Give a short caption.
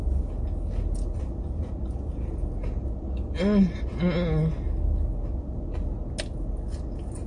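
Crisp fried chicken sandwich being bitten and chewed.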